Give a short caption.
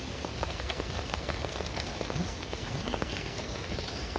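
Steady heavy rain falling on a tarp shelter and the surrounding forest, with many small sharp drop ticks throughout.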